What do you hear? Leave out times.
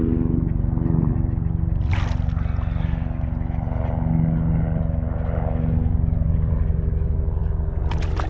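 A steady low engine drone with a few held tones in it runs throughout.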